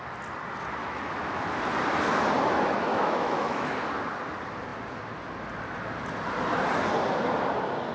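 Two road vehicles passing by one after the other, each a broad rushing noise that swells up and fades away: the first loudest about two and a half seconds in, the second about six and a half seconds in.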